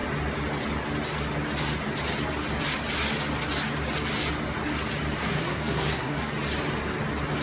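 Plastic grocery bag rustling and crinkling in short irregular bursts as a cat noses into it, over a steady low hum.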